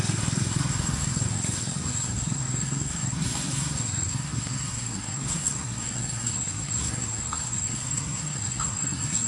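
Low rumble of a motor vehicle, most likely a motorbike, slowly fading as it moves off. A steady high insect trill runs throughout.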